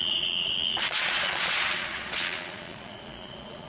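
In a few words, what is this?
tree frog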